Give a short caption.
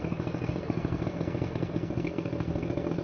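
1989 Mercury 90 hp two-stroke outboard motor running steadily on a test tank.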